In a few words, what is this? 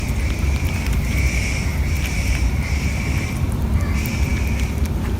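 possum chewing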